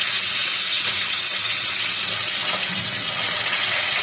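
Bele fish frying in hot mustard oil in a kadai: a steady, dense sizzle.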